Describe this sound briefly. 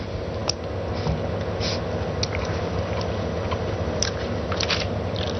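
Steady background hiss with a low hum, broken by a few sharp clicks and small knocks.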